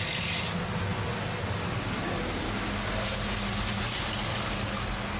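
Tap water running into a plastic tub of soaked chana dal in a steel sink, cutting off about half a second in. Then a steady low hum, with a few light knocks near the end as the dal is tipped into the pan.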